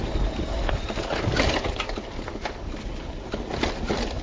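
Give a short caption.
Mountain bike descending a rough, rocky dirt trail: tyres crunching and skittering over stones and ruts, the bike rattling and clattering over the bumps, over a low rumble.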